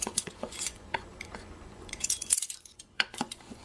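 A measuring spoon clicking and tapping against a stainless steel mixing bowl as cinnamon is spooned onto flour: a string of light, irregular clinks.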